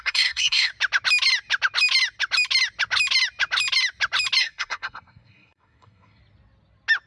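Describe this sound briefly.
Grey francolin calling.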